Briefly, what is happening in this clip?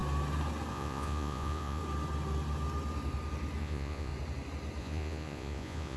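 Kubota M6040SU farm tractor's diesel engine running under load while tilling in deep paddy mud. The engine note shifts pitch a few times.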